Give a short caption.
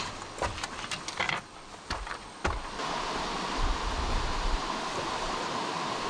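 Rocks knocking and clacking against each other as stones are handled and set in place.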